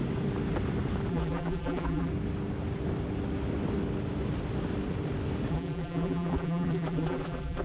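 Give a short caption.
Sea-Doo personal watercraft engine running at a steady cruising speed with a steady hum, under the rush of water along the hull and wind buffeting the microphone.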